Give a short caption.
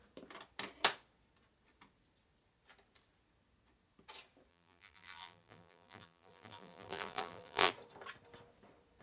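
Hand tools and metal engine parts clinking and tapping against an aluminium Harley-Davidson knucklehead crankcase and its steel workbench while the gearcase cover is fitted: scattered clicks and knocks with pauses between.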